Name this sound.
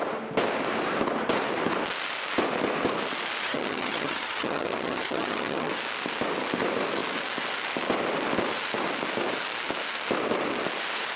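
fireworks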